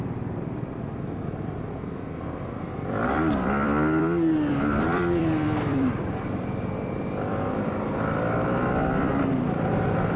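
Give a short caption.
Motorcycle engines accelerating through the gears on a group ride, with wind rushing over the microphone.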